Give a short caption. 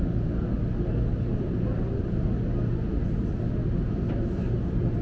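Steady low background hum of a bookstore café.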